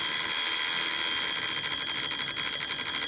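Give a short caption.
Bulova copper wind-up alarm clock going off.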